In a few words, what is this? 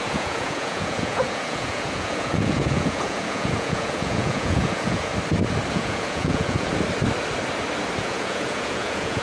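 baby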